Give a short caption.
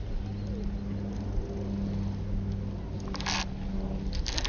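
Baitcasting reel being cranked while a hooked largemouth bass is reeled in.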